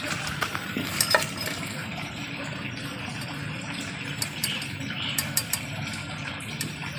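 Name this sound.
metal clinking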